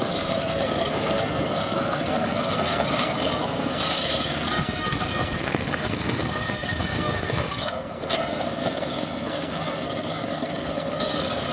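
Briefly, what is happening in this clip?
Homemade circular saw bench running, its large blade ripping a mahogany log lengthwise into planks. The noise is loud and steady.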